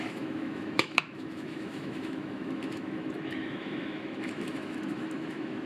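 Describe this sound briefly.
Kitchen handling sounds: scattered clinks and knocks of glass jars and utensils.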